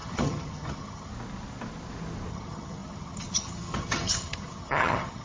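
Small plastic parts of an RJ45 Ethernet coupler being handled and worked apart: scattered light clicks and taps, a quick run of clicks past the middle, then a louder short scrape of plastic about four and a half seconds in.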